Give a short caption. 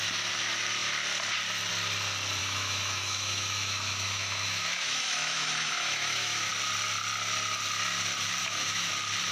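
Woodworking machinery running steadily in a plywood workshop.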